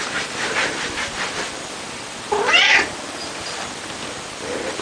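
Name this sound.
cat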